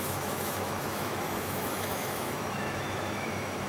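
Steady low background rumble, with faint high chirps near the middle.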